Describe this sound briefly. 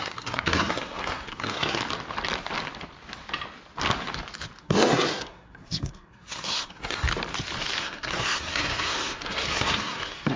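Plastic bags and foam wrap crinkling and rustling in irregular bursts as a part is unwrapped from its packaging.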